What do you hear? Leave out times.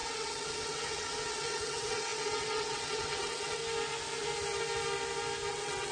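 Small FPV quadcopter's brushless motors and propellers spinning steadily at idle while it sits armed on the ground, giving an even whine with a hiss of prop wash.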